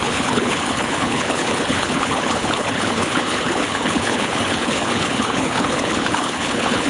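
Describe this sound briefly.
Water flowing steadily through a narrow irrigation channel, a constant rushing hiss.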